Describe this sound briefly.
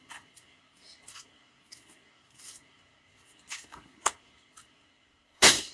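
Air pistol firing.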